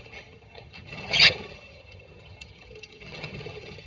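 Budgerigars fluttering their wings around a clay seed dish, with one brief, loud, sharp burst of sound about one and a half seconds in and softer fluttering near the end.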